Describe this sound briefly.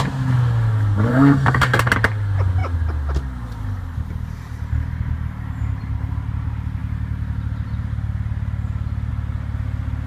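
Stock exhaust of a Mercedes-AMG A45.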